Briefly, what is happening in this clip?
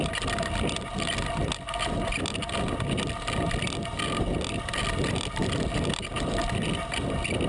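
A 36-inch Coker unicycle tyre rolling down a gravel dirt trail, picked up by a GoPro mounted close to the wheel: loud, constant crunching and rattling.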